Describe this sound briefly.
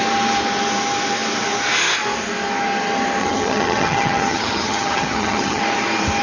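Shark stick vacuum running steadily on carpet, its motor holding a constant whine over the rush of suction.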